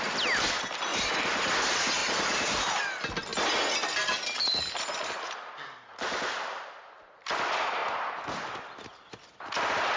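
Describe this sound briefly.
Film gunfight: rapid, near-continuous bursts of automatic gunfire from machine guns and submachine guns.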